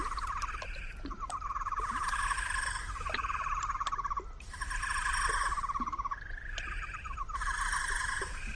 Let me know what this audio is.
Alien swamp
Alien ambience that resembles "swamp" sounds usually heard in works of fiction.
Made by modifying some of my recordings (crickets chirping and water lapping).
Aside from crickets, no other animal species were recorded to create this sound.
•Credit as Patrick Corrà
•Buy me a coffee